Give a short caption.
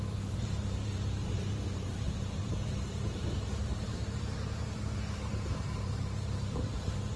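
Long-tail boat engine running at a steady cruising speed, a loud constant drone, with wind buffeting the microphone and water rushing along the hull.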